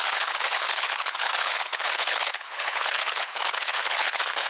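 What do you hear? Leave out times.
Loud, continuous crackling engine and exhaust noise from high-powered modified cars, dense with sharp pops.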